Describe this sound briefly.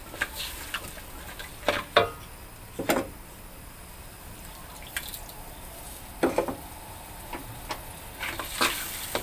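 Metal spatula stirring and scraping around a metal wok of simmering sauce and vegetables.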